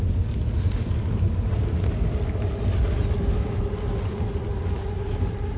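Steady low rumble of a car burning in a confined tunnel. A sustained droning tone with overtones comes in about two seconds in and holds.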